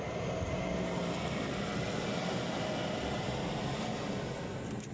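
Off-road 4x4 engine running steadily as a low drone, easing off slightly near the end.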